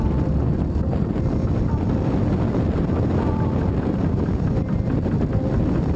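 BMW R 1200 GS LC boxer-twin motorcycle engine running steadily while riding, with heavy wind noise on the onboard microphone.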